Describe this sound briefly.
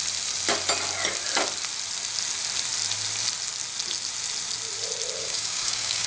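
Boneless chicken tikka pieces sizzling steadily in hot oil in a nonstick pan.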